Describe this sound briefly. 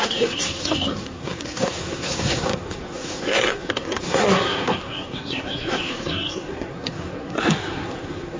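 A gloved hand working at a spin-on oil filter: knocks and scrapes against the filter and the hoses around it.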